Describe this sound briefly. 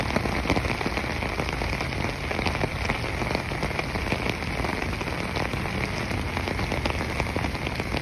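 Steady, dense patter of water drops, many small drops striking surfaces without a break.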